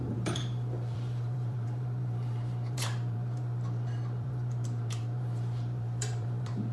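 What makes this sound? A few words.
metal parts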